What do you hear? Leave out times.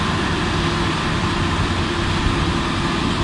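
Diesel engines of snow-clearing machinery running, with road traffic.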